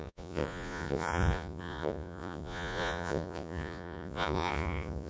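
People climbing steep wooden stairs: irregular footfalls and knocks on the timber steps, with someone gasping for breath.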